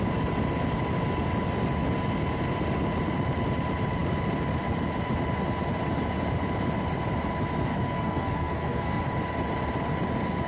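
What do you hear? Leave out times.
Steady helicopter engine and rotor noise heard from aboard the filming aircraft: an unbroken low rumble with a constant high whine over it.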